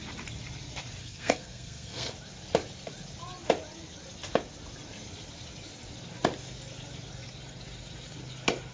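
A large knife chopping a spiny eel (ikan tilan) into pieces on a wooden cutting board: six sharp chops at uneven intervals of one to two seconds.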